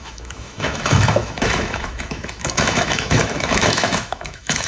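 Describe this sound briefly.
Phone case packaging being opened by hand.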